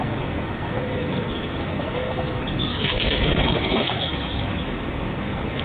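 Wood duck hen's wings flapping as she drops out of the nest box and takes off: a quick run of wingbeats about two and a half seconds in, lasting about a second.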